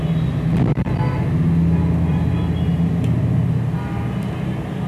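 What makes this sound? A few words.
rumble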